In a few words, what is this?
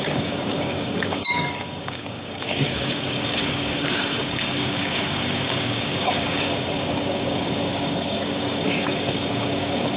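dog eating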